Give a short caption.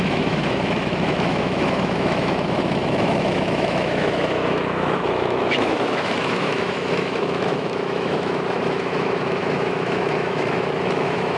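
Toro 721 QZR single-stage snowblower's four-stroke engine running steadily at working speed while its auger throws snow.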